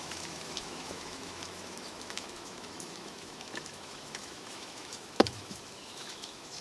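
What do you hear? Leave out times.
Steady light rain pattering, with a few sharp clicks and knocks over it.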